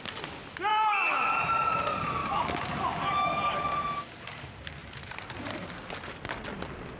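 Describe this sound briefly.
Inline hockey game sound: sharp clacks of sticks, puck and boards throughout, with loud drawn-out calls from voices in the arena several times.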